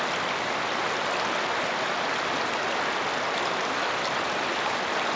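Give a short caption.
Steady rush of a shallow, fast-flowing river running over stones.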